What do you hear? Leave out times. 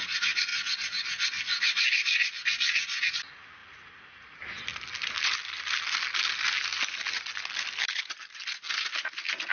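Hand file rasping along the edge of a small metal blade clamped in a vise, in fast repeated strokes.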